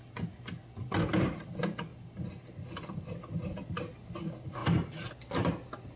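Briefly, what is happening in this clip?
A small screwdriver driving screws into a light switch and dimmer cover plate: irregular clicks, scrapes and light knocks of the driver and screws against the plate.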